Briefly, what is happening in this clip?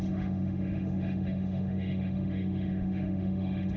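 Steady engine and road drone inside a Subaru Impreza GC8's cabin at a constant highway cruise, loud and unchanging in pitch, with a man talking over it.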